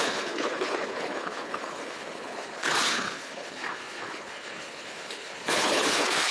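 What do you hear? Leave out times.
A 20-shot, 500-gram consumer firework cake firing shot after shot.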